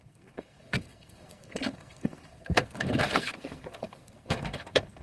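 Knocks, clunks and rattles of gear being handled at the bow of a fishing boat: several separate knocks, with a longer rattle about three seconds in.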